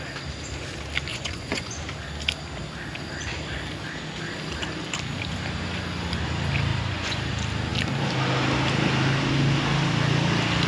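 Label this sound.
rumble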